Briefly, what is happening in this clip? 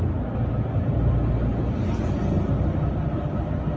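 Engine and road noise heard inside the cab of a small van driving in city traffic: a steady low drone, with a couple of brief knocks.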